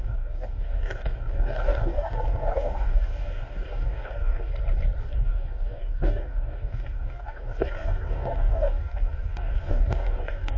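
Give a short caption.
Muffled underwater sound from a camera in its housing.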